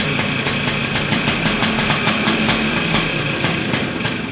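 Engine idling steadily with an even ticking of about six beats a second, fading out near the end.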